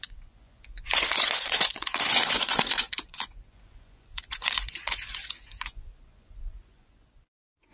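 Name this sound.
plastic bag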